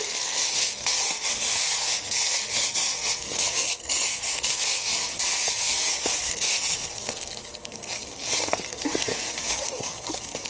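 Tissue paper and a paper shopping bag crinkling and rustling as a Siamese kitten shifts about inside and a hand reaches in among the paper, with a dense crackle throughout.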